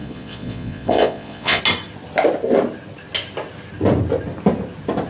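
Metal spoon clinking and knocking against a steel mixing bowl: a string of irregular taps and clinks.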